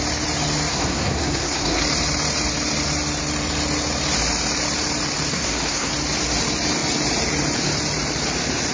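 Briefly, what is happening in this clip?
Hot-water pressure washer running steadily, its rotary flat surface cleaner spraying hot water and steam onto concrete: a constant hiss over a steady engine hum.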